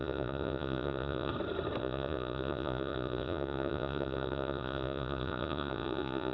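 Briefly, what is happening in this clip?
BMW R1150GS motorcycle's boxer-twin engine running steadily at low speed.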